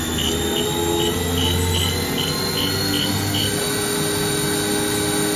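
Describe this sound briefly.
The 20 hp vector-drive spindle motor of a Haas VF-0E mill runs with steady tones that step in pitch as the spindle speed is changed. A faint whine rises slowly. The spindle sounds rough in certain RPM ranges, which the owner puts down to a badly loose spindle encoder belt.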